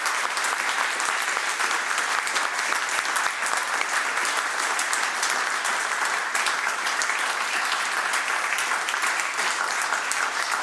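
Audience applauding steadily, many hands clapping at an even level.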